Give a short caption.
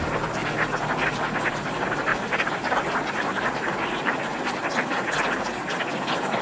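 Kelp and vegetable broth boiling hard in an earthenware pot on a portable gas burner.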